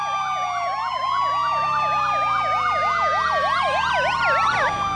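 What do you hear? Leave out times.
Police siren wailing in slow rising and falling sweeps, several layers overlapping, with brief quick yelp passages now and then. A low rumble comes and goes underneath.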